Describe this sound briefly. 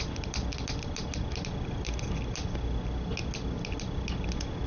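Fingernails tapping and clicking on the plastic case of a L'Oréal Colour Riche Balm lip balm tube.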